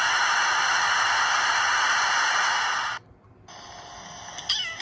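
Steady rushing of river water, a loud even hiss that cuts off about three seconds in. After that there is only quiet indoor background, with a brief high wavering call near the end.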